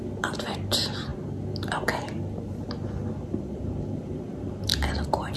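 Soft breathy mouth sounds close to the microphone: a few short puffs of breath over a low, steady room hum.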